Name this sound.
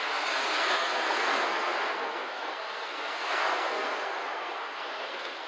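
lake waves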